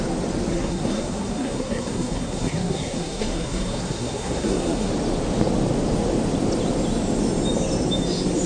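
Steady, low outdoor background noise with a few faint bird chirps about two to three seconds in.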